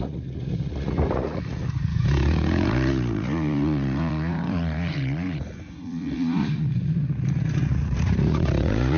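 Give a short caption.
Dirt bike engine revving hard on a motocross track, its pitch rising and falling with throttle and gear changes.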